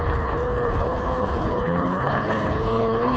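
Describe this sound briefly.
Lynx RS 600 snowmobile engine running under way, its pitch rising and falling again and again with the throttle.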